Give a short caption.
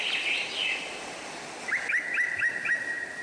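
Small songbirds chirping and trilling, several short calls overlapping, over a steady outdoor background hiss.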